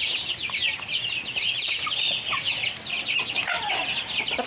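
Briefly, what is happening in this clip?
Chickens clucking softly while they peck at feed, over a steady chatter of high chirps.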